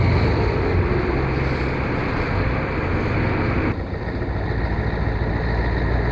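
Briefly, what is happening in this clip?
Vehicle engine running with road noise while driving.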